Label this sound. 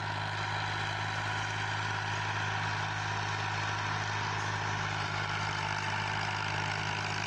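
tractor engine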